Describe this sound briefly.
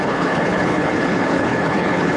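Heavy diesel road-paving machinery running steadily: a continuous engine drone with a steady hum of several tones.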